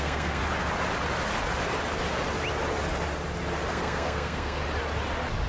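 Small sea waves breaking and washing up on a sandy beach, one wave louder about one and a half seconds in, over a steady low rumble.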